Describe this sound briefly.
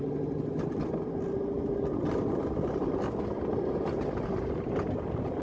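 Alpine mountain coaster cart running down its steel monorail track.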